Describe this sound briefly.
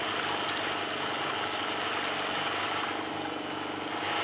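Outboard motor running steadily at a constant speed, with water noise from the hull.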